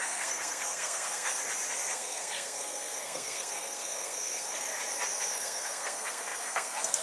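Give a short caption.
Handheld butane torch flame hissing steadily as it is passed over wet acrylic paint to pop the air bubbles.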